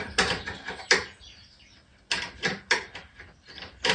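Irregular light clicks and knocks from hand work on a car headlight's aim-adjusting screw. A quick run of them comes about two seconds in.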